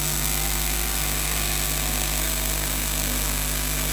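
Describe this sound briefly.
Steady electrical mains hum: a low hum with a ladder of overtones above it and a faint hiss, unchanging throughout.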